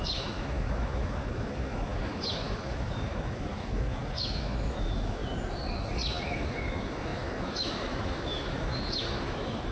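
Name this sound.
bird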